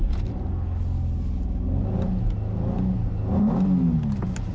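Car engine running and pulling away, its note rising and easing off about three and a half seconds in.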